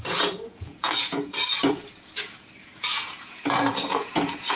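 Metal spatula scraping and stirring a thick masala mixture in a metal kadai, in irregular strokes about one or two a second, as the chicken giblets and egg are fried (bhuna) in the masala.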